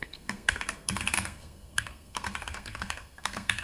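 Typing on a computer keyboard: runs of quick keystrokes in short bursts with brief pauses between them.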